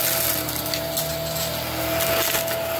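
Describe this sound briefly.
Hart cordless stick vacuum running with a steady motor whine, the debris it sucks up from the rug rattling and crunching through the nozzle and into the dust canister in waves as it passes over the bits.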